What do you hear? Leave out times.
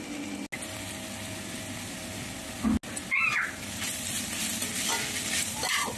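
Food sizzling as it fries in a pan, with a spoon or spatula stirring and scraping against the pan in several short spells. The sound has a few brief dropouts where the clip is cut.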